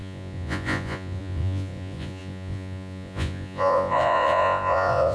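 A rooster crowing once, a call of about a second and a half that starts about three and a half seconds in and is the loudest sound here. Before it come a few sharp clicks, three close together about half a second in and one more shortly before the crow.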